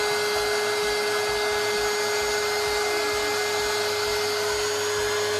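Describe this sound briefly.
Handheld electric air pump running steadily with a constant whine as it blows up a flat vinyl inflatable tyre.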